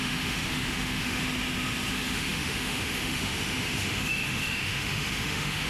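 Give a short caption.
A CNC panel drilling machine and the factory machinery around it running: a steady mechanical din with a low hum under an even hiss.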